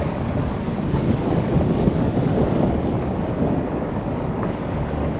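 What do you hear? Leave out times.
Vehicle driving on a dirt and gravel road: steady tyre and road rumble mixed with wind noise on the microphone.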